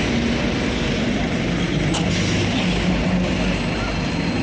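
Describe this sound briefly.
Double-decker London buses running close by.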